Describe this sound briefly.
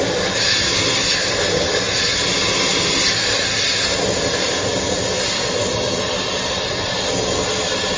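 Dryer vent cleaning machine running steadily: a motor with a strong rush of air as its rotary brush cable works in the duct, blowing lint out of the vent.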